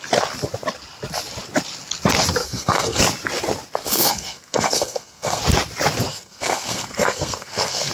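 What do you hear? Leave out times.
A hiker's footsteps on a mountain trail, an irregular run of steps with rustling from the handheld camera.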